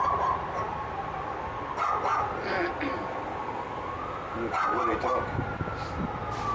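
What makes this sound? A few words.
siren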